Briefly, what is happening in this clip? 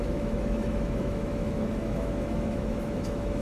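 A standing locomotive hums steadily with a constant whine over a low rumble.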